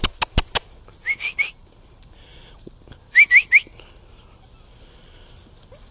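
A quick run of sharp clicks, then short rising whistles in two sets of three, the second set louder: a person whistling to call puppies along.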